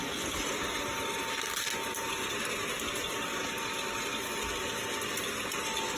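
ROEST sample coffee roaster running mid-roast, a steady rush of air with a faint steady whine. A brief cluster of clicks and rattles comes about one and a half seconds in, and a single click near the end.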